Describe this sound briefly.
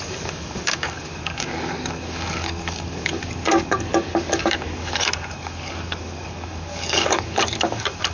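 Clicks and light rattles of a tape measure being handled and moved against the parts inside an open power amplifier.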